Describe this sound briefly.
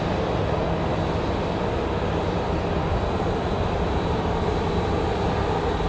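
Boeing 737-800's CFM56-7B turbofan engines running at high power as the airliner rolls along the runway for takeoff. The jet noise is loud and steady.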